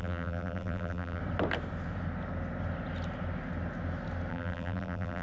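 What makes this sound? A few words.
motor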